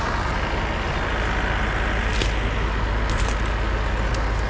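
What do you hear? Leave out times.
Tractor engine of a Case Vestrum CVX running steadily under load while its Holzknecht HS850 forestry winch pulls logs in on the cable.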